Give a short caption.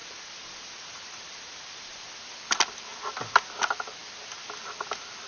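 Steady hiss.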